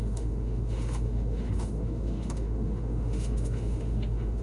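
Close-miked chewing of sushi, with faint wet mouth clicks scattered through, over a steady low hum inside a car.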